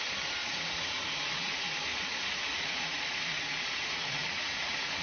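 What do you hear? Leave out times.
Home-built band sawmill running steadily, its band blade cutting lengthwise through a teak log over the steady drone of the machine's engine.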